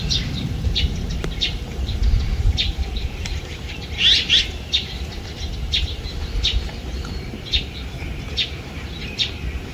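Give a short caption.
Small birds chirping in short, repeated high calls over a steady low rumble.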